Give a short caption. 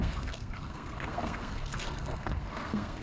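Water splashing and lapping against a Field & Stream Eagle Talon 12 kayak on the lake, with scattered small splashes and knocks.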